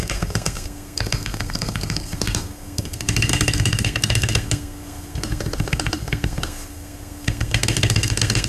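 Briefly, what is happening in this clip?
Fast typing on a Pulsar PCMK TKL mechanical keyboard fitted with TaiHao WOB keycaps: a dense run of key clacks.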